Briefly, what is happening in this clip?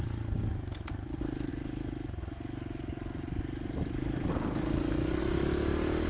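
Honda CRF100F dirt bike's small air-cooled single-cylinder four-stroke engine under way, its note climbing and dropping again and again as the throttle is worked and it changes gear.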